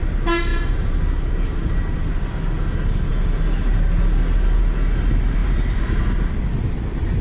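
Steady low rumble of a moving bus, with a short vehicle horn toot about half a second in and a sharp click near the end.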